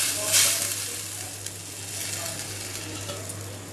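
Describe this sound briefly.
Boiled mutton pieces sliding from a steel bowl into hot red curry gravy in a steel kadai, the gravy sizzling with a steady hiss.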